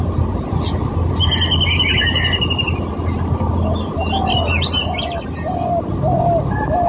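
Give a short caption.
Several birds chirping and calling, with short repeated notes and a few held trills, over a steady high-pitched buzz and low, even background noise.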